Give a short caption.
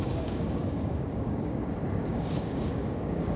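Steady low rumbling background noise.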